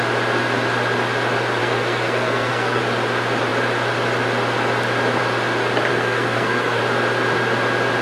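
Steady background room noise: a constant low hum with an even hiss and a faint high tone, like a fan or air conditioner running, with no distinct sounds standing out.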